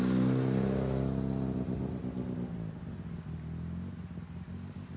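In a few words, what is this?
vehicle engine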